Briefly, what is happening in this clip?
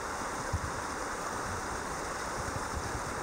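River rapids rushing steadily over and between rocks, with a few brief low bumps.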